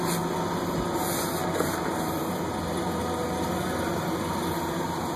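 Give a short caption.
Steady mechanical hum and whir, like a fan or blower running.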